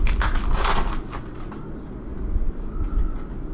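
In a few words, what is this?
card pack wrapper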